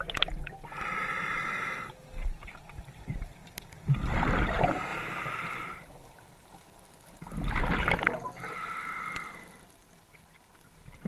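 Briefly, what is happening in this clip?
Scuba diver breathing through a regulator underwater: a hissing inhale.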